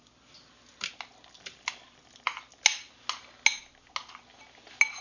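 A spoon clinking and scraping against a porcelain bowl as thick barley porridge is scraped out of it, with about nine sharp, irregular clinks.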